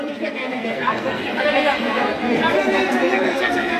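Crowd chatter: many young people's voices talking over one another at once in a large hall, no single voice standing out.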